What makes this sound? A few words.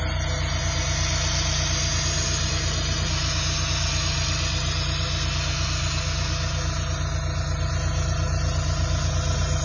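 airbrush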